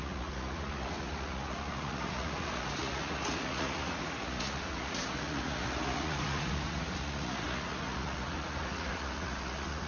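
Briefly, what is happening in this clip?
Steady outdoor background noise: a continuous low rumble with indistinct voices mixed in.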